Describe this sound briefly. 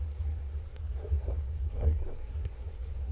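Low, steady rumble of a Jeep driving slowly over a sandy dirt trail, heard through a hood-mounted camera, with a few faint ticks.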